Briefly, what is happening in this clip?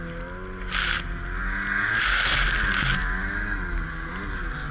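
Snowmobile engine revving up and down as it ploughs through deep powder, its pitch wavering constantly.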